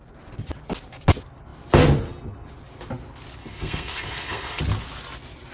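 A stainless-steel bowl set down with a loud clunk on a stainless-steel counter after a few light knocks, followed by plastic cling film crinkling as it is peeled off the bowl.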